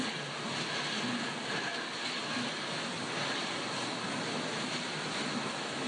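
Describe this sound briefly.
Tinplate can production line running: a steady, loud mechanical din from the conveyors.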